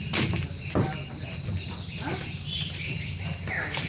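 Steady high-pitched insect drone in a mangrove forest, with two sharp knocks in the first second.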